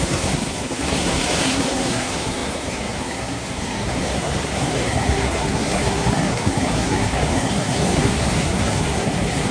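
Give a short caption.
Sea waves breaking and crashing on shoreline rocks: a continuous rush of surf and foam that rises and falls as successive waves hit.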